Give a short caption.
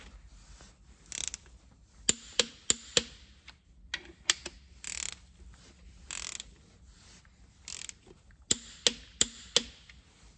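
Click-type torque wrench ratcheting as it tightens connecting-rod cap bolts to 75 Nm.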